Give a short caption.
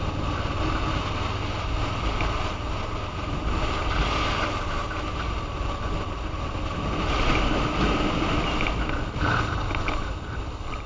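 Motorcycle engine running at low road speed with wind noise on the camera microphone.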